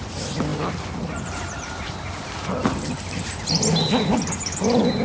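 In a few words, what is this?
birds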